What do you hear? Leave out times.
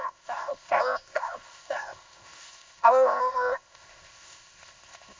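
Hounds giving mouth while working a scent track: scattered short chop barks, with a few longer drawn-out bawls among them, at irregular intervals.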